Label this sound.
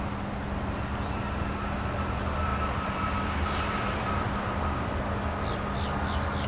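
engine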